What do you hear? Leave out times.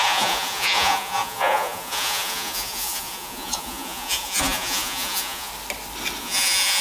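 Handling sounds on a wooden workbench as a steel ruler and masking tape are worked along a pine board and marked against: scattered knocks, taps and scrapes.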